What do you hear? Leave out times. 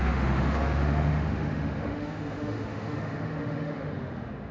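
Diesel tipper truck driving past close by.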